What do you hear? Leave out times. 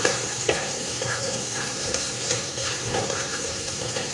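Sliced shallots and whole spices sizzling in hot ghee in a pressure cooker, stirred with a spoon: a steady frying hiss with short scrapes and clinks of the spoon scattered through it.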